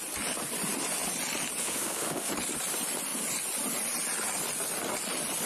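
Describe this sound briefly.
Footsteps crunching and scuffing over a thin layer of snow on lake ice, a steady scratchy noise without pauses.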